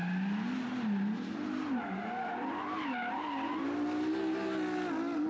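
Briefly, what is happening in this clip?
Loud car engine revving, its pitch rising and falling again and again.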